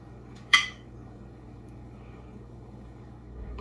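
A single sharp clink of metal kitchen tongs against a dish, about three-quarters of a second in, ringing briefly; otherwise only a faint low hum.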